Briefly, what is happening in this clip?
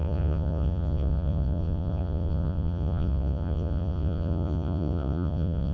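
Steady rushing, gurgling water noise with a low hum and a thin steady tone, heard muffled through an iPhone 7 microphone submerged in an aquarium: the tank's moving water as heard underwater.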